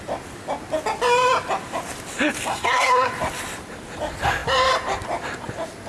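Rooster giving a series of short calls, four in all, spaced about two seconds apart.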